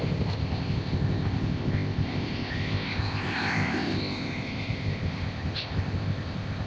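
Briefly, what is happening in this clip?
Street and market ambience: motorbike and car engines running past, with people talking.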